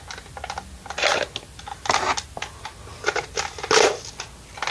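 Hard plastic clicks and scrapes of a Nerf scope being slid onto the rail of a Nerf Fortnite Hammer Action SR blaster, with sharper knocks about a second in, about two seconds in, and the loudest about four seconds in.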